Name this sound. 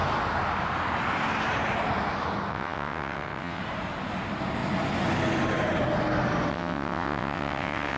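engine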